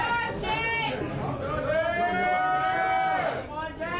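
A person shouting, with short calls early on and then one long drawn-out call held for about a second and a half in the middle.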